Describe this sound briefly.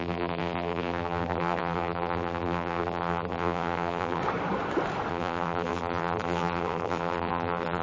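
Shallow rocky stream flowing and babbling steadily, with a few faint clicks scattered through it.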